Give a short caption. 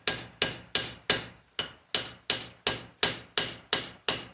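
Hammer striking a hatchet that is being fitted onto its wooden handle. Two single blows come first.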